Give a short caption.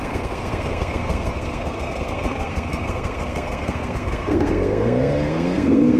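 Dirt bike engine being ridden hard along a trail, revving up and down.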